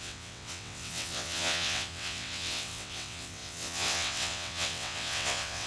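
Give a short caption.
A shipping package being opened by hand: crinkly packaging rustles and crackles.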